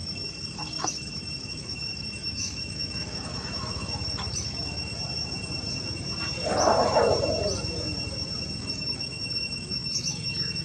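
Steady high-pitched insect drone, with short chirps repeating about once a second and a brief louder noisy sound about six and a half seconds in.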